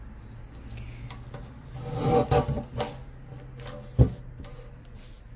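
Guillotine paper cutter's blade arm brought down through a sheet of heat transfer paper: a rasping slice about one and a half seconds in that lasts about a second, then a single sharp clack a second later.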